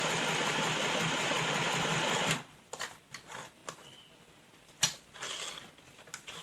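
CMD 12-stitch mini household sewing machine running steadily as it stitches fabric, then stopping suddenly about two seconds in. After that come small clicks and rustles of the cloth being handled and pulled away from the needle, with one sharp click about four and a half seconds in.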